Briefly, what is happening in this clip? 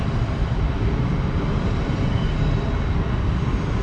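Steady low rumble of vehicle traffic, with faint high whining tones during the first two-thirds.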